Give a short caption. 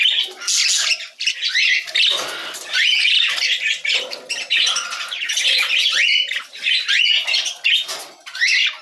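Young budgerigars chirping and chattering continuously in their cage, a rapid run of short high chirps with now and then a flutter of wings.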